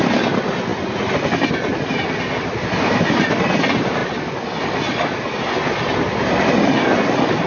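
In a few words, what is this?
diesel train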